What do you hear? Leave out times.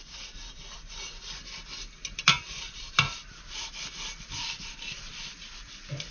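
Rough scraping or rubbing, repeated rapidly.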